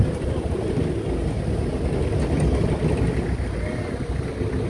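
Wind rumbling on a phone's microphone outdoors, an uneven low buffeting with no speech. A few faint short whistled notes come near the end.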